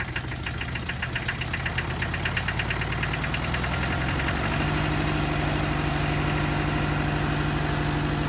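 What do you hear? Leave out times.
Old diesel forklift engine cranking over at length on a weak battery, its glow plug heated by jumper cables wired straight to the battery.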